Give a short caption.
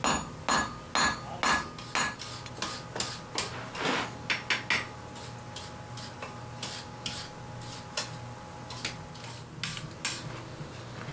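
Hand hammer forging red-hot iron on an anvil, each blow with a metallic ring from the anvil.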